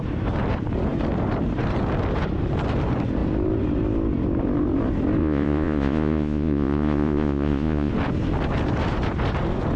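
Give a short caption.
2022 GasGas EX250F's 250cc four-stroke single-cylinder engine running hard under way on rough dirt trail, its note wavering with the throttle. Wind buffets the microphone, and knocks from the bike over bumps and rocks come through.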